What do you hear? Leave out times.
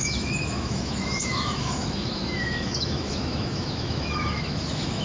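Natural forest ambience: small birds chirping and calling.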